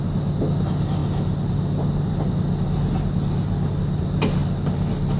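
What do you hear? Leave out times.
Graphite pencil scratching on paper in clusters of short, quick strokes as a drawing is sketched.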